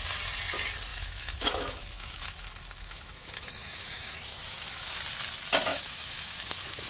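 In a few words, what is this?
frying meat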